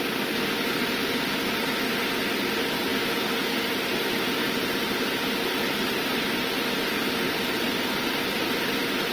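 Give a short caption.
EMotorWerks SmartCharge-12000 EV charger running under load while charging in constant-voltage mode, its current slowly tapering. It gives a steady rushing noise with a faint hum at a couple of fixed pitches.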